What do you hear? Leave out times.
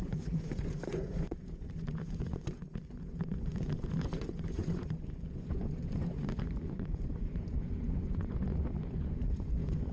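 Mountain bike ridden fast down a dirt forest trail: wind rushing over the bike-mounted camera's microphone and tyres on dirt, with frequent short knocks and rattles from the bike over bumps.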